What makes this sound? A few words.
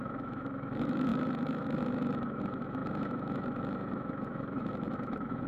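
vehicle engine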